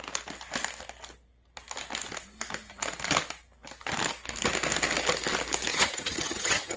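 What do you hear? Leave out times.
Foil potato-chip bag crinkling as it is torn open and rummaged through, with chips crunching as they are eaten.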